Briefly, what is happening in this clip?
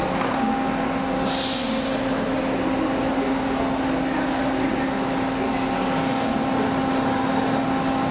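Steady hum of the Pines AD 35 CNC tube bender's hydraulic power unit running.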